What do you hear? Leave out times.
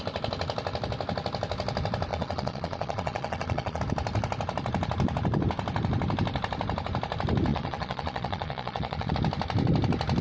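Small sand-transport boat's engine running steadily across the water, a rapid even putt-putt rattle.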